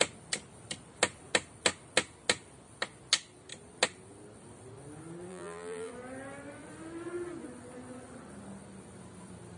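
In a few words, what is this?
hammer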